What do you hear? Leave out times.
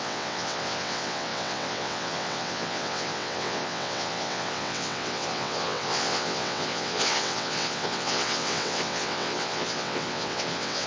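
Water poured in a steady stream from a kettle into a large aluminium cooking pot, splashing into the food.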